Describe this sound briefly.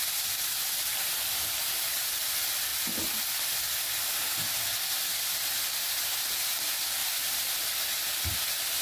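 Raw minced-meat kebab rolls sizzling on the hot plate of an electric grill.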